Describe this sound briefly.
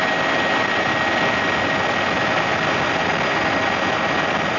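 Helicopter cabin noise: a loud, steady rush of engine and rotor sound with a thin constant whine running through it.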